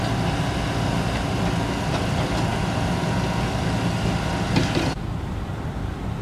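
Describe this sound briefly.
A rally car engine idling steadily.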